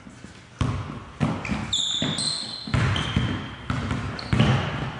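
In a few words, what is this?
basketball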